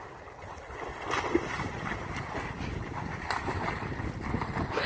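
Dogs swimming in a lake, their paddling churning and splashing the water, with a few sharper splashes. Wind rumbles on the microphone.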